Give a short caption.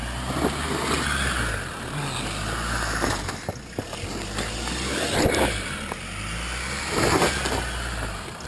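Jeep Wrangler JK's diesel engine pulling the vehicle and an off-road trailer up a steep rocky slope, a continuous low drone. Gusts of wind hit the microphone again and again.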